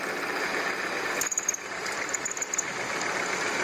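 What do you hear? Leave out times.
Vertical milling machine running, its rotating cutter machining a metal block clamped in a vise: a steady cutting and machine noise.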